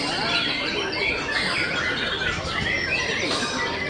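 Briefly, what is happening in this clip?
White-rumped shamas (murai batu) singing at once, a dense unbroken chorus of quick overlapping chirps, trills and whistles with no pauses.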